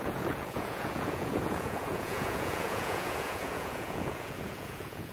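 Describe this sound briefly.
Small waves breaking at the shoreline and washing up over the sand, a rushing, fizzing sound of foam.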